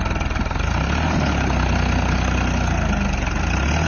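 Small battery-powered ride-on tractor running steadily with a low hum as it pulls a trolley through wet mud.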